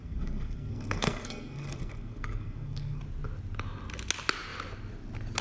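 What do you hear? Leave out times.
Shell of a cooked lobster being cracked and pulled apart by hand.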